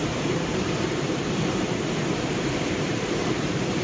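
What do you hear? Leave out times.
JAS-39C Gripen's Volvo RM12 turbofan running steadily after spin-up: an even jet roar with a steady mid tone and a thin, high whine above it.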